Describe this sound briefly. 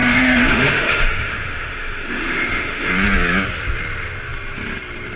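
Dirt bike engine heard from on board: a string of short throttle blips, each falling away.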